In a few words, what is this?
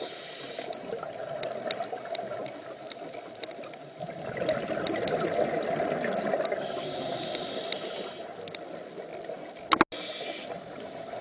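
scuba breathing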